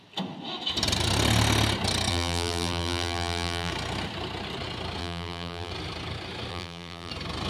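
Swaraj 843 XM tractor's diesel engine running under load as the tractor drives through a stream. The sound comes in about half a second in, is loudest just after, and swells again near the end.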